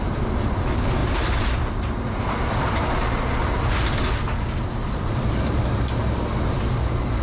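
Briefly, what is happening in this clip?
Delivery step van heard from inside its cab while driving: a loud, steady engine drone and road noise, the low pitch shifting a few times, with an occasional sharp rattle or knock from the van's body.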